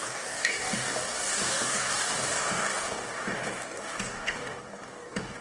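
Tomato puree sizzling in hot oil with sautéed onions, stirred with a spatula that scrapes and taps the pot. The sizzle dies down over the last two seconds.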